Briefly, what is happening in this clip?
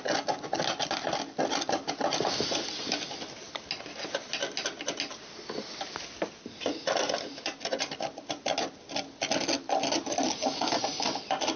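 Rapid, irregular scratching and clicking of a hand tool scraping crusty, conductive residue, the remains of leaked capacitor electrolyte, off a circuit board.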